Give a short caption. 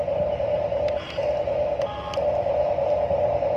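Huina radio-controlled toy excavator's electric gear motors whining as the bucket dumps and the cab swings round.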